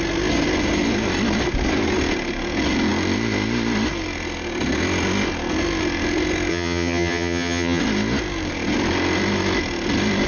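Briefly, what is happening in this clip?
1986 Kawasaki KDX200's two-stroke single-cylinder engine running under load as the dirt bike is ridden.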